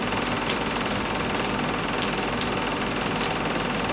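Scissors snipping through a sanitary pad, a few faint, irregular snips over a steady background hiss.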